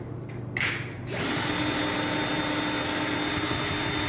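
Cordless drill driving a screw into the ceiling to fasten a light fixture's mounting bracket: a short burst about a second in, then running steadily from about one and a half seconds in.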